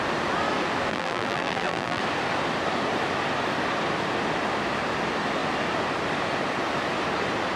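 River water rushing steadily over a low weir and shallow rapids, an even, unbroken roar.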